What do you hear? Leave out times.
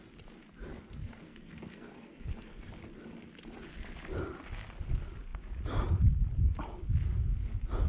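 Mountain bike descending a loose dirt road: tyres rolling over dirt and gravel, with frequent clicks and knocks from the bike rattling over bumps.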